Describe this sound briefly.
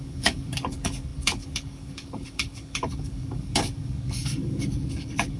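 Plastic drink bottle pushed around by hand in a JOWUA silicone cup-holder insert in a Tesla centre console. Only faint, scattered light taps are heard and no rattle: the one-piece silicone insert has no spring or moving parts to buzz.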